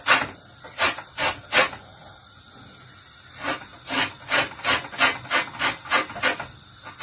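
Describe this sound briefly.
Lemon wedges zested on a metal box grater: quick rasping strokes of rind across the teeth, in two runs with a short pause between them.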